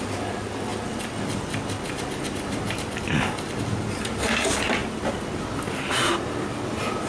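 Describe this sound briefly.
Scattered light clicks and taps from parts and wires being handled on an opened CRT television, with faint room tone between them.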